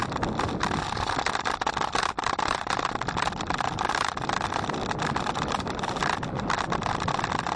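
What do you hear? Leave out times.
Steady rush of wind on the microphone, with a constant rattle and clicking from a bicycle in motion.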